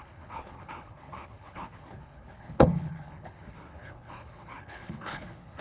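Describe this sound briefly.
American bully dog panting hard close by, in quick rhythmic breaths, with several loud thumps.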